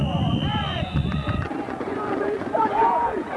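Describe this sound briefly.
Football spectators in the stands talking and calling out over one another.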